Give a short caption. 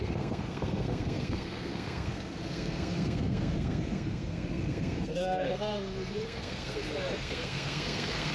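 Toyota Land Cruiser running beside the camera.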